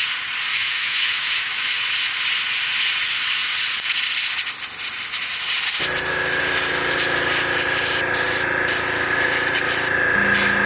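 Gravity-feed airbrush spraying thinned paint: a steady hiss of air that starts abruptly. About six seconds in, a steady machine hum with several held tones joins underneath, the air compressor running.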